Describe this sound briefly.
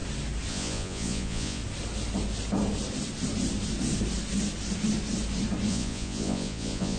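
Cloth wiping a chalkboard.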